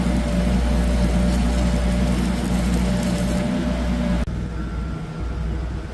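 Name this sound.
welding arc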